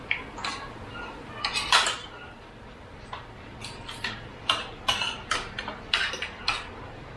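Spoons and forks clicking and scraping on ceramic plates as several people eat, in irregular light taps, the loudest about two seconds in.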